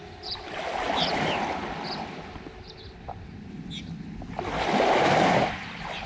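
Lake waves washing onto the shore: two swells of surf noise, a smaller one about half a second in and a louder one about four and a half seconds in, with faint short high chirps between them.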